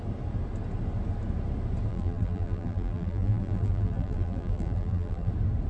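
Car cabin noise while driving slowly: a steady low rumble of engine and tyres on the road, heard from inside the car.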